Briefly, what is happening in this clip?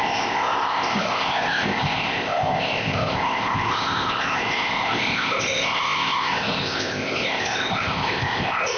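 Indoor gym sound during a basketball game: a basketball bouncing on the hardwood, short squeaks, and a crowd of spectators talking and calling out.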